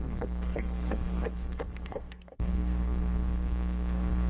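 Steady electrical mains hum, with soft irregular clicks in the first half from engine oil glugging out of a jug into a funnel. About halfway through the sound drops out for an instant, and the hum comes back louder.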